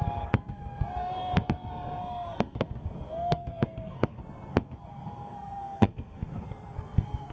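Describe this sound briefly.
Fireworks shells bursting overhead in a rapid string of sharp bangs.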